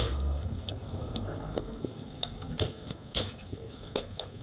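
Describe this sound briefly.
Hands pressing and patting a ball of wet clay: scattered short, sharp clicks and taps at irregular intervals.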